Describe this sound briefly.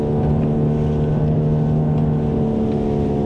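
Outboard motor pushing an inflatable boat along at steady cruising throttle, an even engine drone that holds one pitch.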